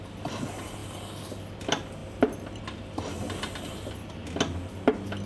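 Cask ale hand pump (beer engine) being pulled to pour a pint through a swan-neck spout: a handful of sharp clicks and knocks from the pump strokes as the glass fills, over a steady low hum.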